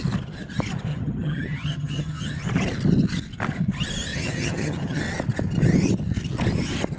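Radio-controlled monster truck's motor and drivetrain whining at a high pitch, rising and falling over and over as the truck accelerates and backs off on dirt, with a few sharp knocks.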